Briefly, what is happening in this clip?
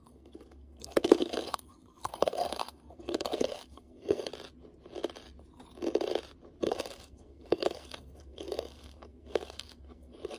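Hard charcoal being bitten and chewed close to the microphone.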